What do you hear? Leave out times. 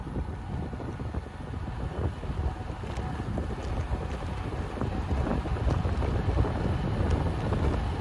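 Wind buffeting the microphone and tyre noise from a bicycle descending a paved road, a loud, steady rush that swells and eases with speed.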